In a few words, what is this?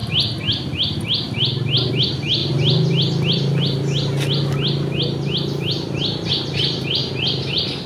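chirping animal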